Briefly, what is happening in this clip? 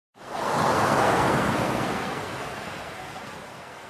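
One wave of surf breaking and washing up the shore.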